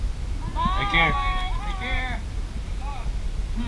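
A distant person's voice calling out: a drawn-out call that rises and falls in pitch, then two short calls near the end, too faint and far off to make out words.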